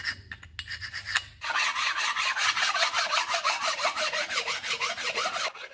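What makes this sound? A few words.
abrasive pad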